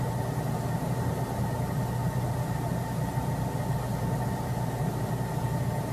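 Steady low rumbling background noise, even in level throughout.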